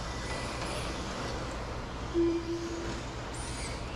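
Electric RC stadium trucks running on a dirt track: a steady wash of motor and tyre noise, with short high motor whines rising and falling near the end. A short steady tone, the loudest moment, sounds about halfway through.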